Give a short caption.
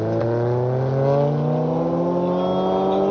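Two cars, a BMW 3 Series sedan and a Dodge Caliber, launch together from a standing start and accelerate hard side by side. Their engines climb in pitch through the gears.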